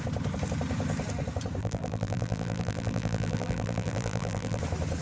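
Engines of a 2011 Argo 6x6 amphibious vehicle on Adair tracks and four-wheelers running steadily with a fast, even beat, while the Argo tows a four-wheeler stuck in mud.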